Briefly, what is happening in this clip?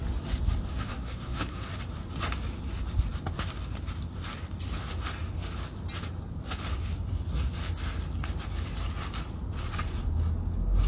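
Cloth rag rubbing and scraping over a grimy gearbox-mounted reverse light switch, a run of small irregular scuffs.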